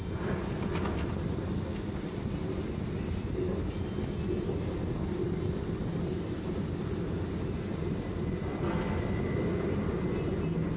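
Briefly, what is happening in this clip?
Ship-to-shore tandem container crane hoisting, heard from its trolley cabin: a steady low rumble of the machinery.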